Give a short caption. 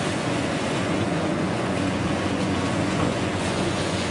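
Long-reach demolition excavator running steadily, with a continuous low engine drone over a constant hiss and scattered crackles of breaking concrete and rebar debris.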